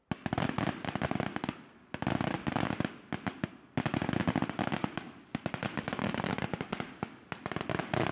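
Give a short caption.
Daytime aerial fireworks going off in rapid volleys of sharp bangs and crackle. After a couple of isolated pops.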